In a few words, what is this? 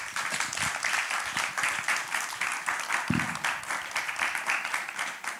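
applause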